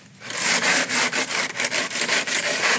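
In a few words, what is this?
rake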